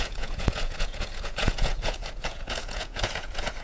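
Plastic poly mailer bag crinkling and rustling in rapid, irregular crackles as a shirt is worked out of it by hand.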